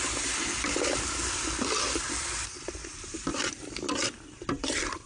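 Carrot slices and bell pepper sizzling in a hot wok while a spatula stirs and scrapes them against the pan. The sizzle drops away about halfway through, leaving a quick run of separate scraping strokes.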